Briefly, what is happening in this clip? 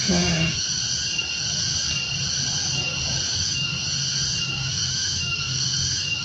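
Steady high-pitched chorus of crickets in the background.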